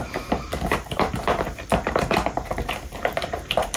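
Stirring stick clicking and scraping against the sides and bottom of a plastic tub while acrylic paint is mixed: a steady run of quick, irregular light taps.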